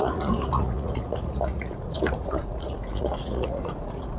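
Several puppies eating rice from a shared bowl: soft, irregular smacking and chewing clicks.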